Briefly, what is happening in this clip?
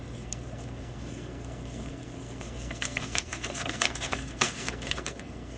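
Loose sheets of paper rustling and crinkling as a cat paws and bats at them on a fax machine's tray.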